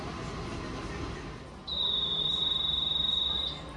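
Low running rumble of trains on the line. About two seconds in, after a short dip, a single steady high-pitched beep sounds for almost two seconds.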